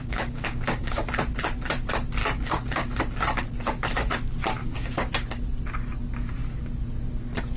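A tarot deck being shuffled in the hands: quick papery clicks of cards slapping together, about five a second, thinning out about five seconds in.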